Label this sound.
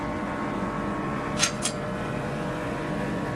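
hammer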